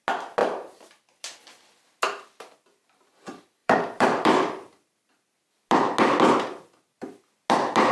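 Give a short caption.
Wooden mallet striking a bench chisel, chopping waste from between dovetail pins. The blows come in quick runs of several strikes each, about nine loud runs, with lighter scattered taps between them.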